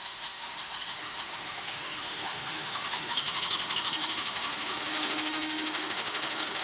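Power drill running a 3/4-inch hole saw through the wall of a swamp cooler cabinet, cutting a hole for the wiring harness. The cutting noise gets louder and rougher, with a fast chatter, from about halfway, then stops abruptly near the end.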